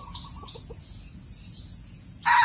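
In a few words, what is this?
rooster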